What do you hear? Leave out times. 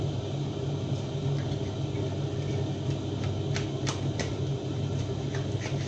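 A knife cutting and scraping the scaly skin away from a carp's flesh: irregular small clicks and scrapes of the blade against scales and the counter, over a steady low hum.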